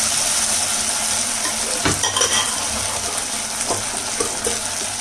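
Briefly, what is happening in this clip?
Onion-tomato masala sizzling in a kadhai as cooked mustard greens (sarson ka saag) are added and stirred in.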